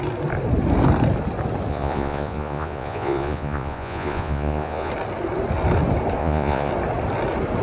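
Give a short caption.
Wind rush and rumble on a moving microphone.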